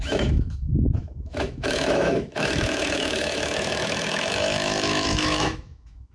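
Cordless drill driving screws into timber roof rafters: two short bursts, then a steady run of about four seconds with a brief break near its start, cutting off suddenly near the end.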